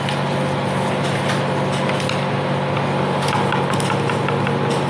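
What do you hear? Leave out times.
Steady low hum of background room noise.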